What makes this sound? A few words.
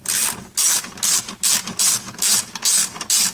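ratchet wrench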